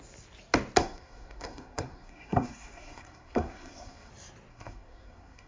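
Hands kneading and pressing foam slime made of glue and shaving cream on a tabletop: a handful of sharp wet slaps and squelches, the loudest a quick pair about half a second in.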